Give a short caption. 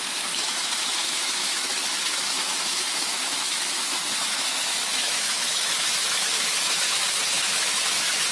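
Small waterfall on a rocky creek, water pouring and splashing over boulders close by.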